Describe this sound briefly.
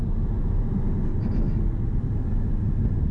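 Steady low rumble of an Audi TT's engine and tyres, heard inside the cabin as the car drives slowly.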